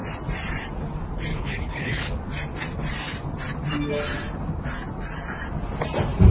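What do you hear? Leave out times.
Straight razor scraping short stubble off a lathered scalp.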